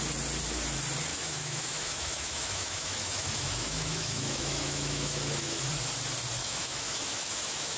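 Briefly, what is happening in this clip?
Heavy rain pouring steadily, splashing on floor tiles and dripping off a planter and foliage.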